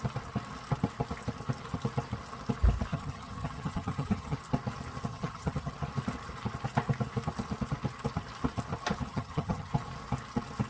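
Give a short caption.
Thick sweet and sour sauce with pork simmering in a frying pan, a steady dense bubbling crackle over a faint steady hum.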